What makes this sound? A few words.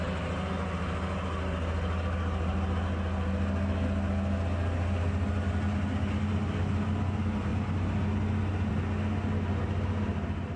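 truck engine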